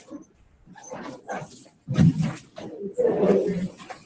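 Indistinct voices of people talking near the microphone, with a loud burst of voice about two seconds in and a longer loud stretch near the end.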